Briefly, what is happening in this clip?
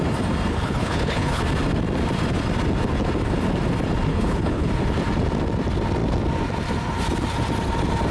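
Several diesel-electric locomotives of a freight train passing close by at speed, their engines and wheels on the rail making a continuous rumble and clatter.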